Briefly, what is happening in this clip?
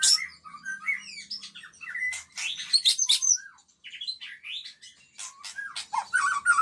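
White-rumped shamas giving their mating calls: fast, varied whistles and chattering notes in bursts with short pauses. This is the courtship calling of birds in breeding condition.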